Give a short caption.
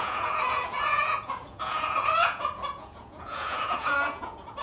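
A flock of chickens clucking and calling, with short calls following one another all through.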